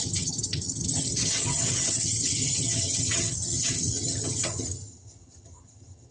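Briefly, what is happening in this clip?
Crushed coconut, sesame seeds and cumin sizzling in melted butter in a nonstick frying pan, frying as a tempering, with a metal spoon scraping and ticking against the pan as it stirs.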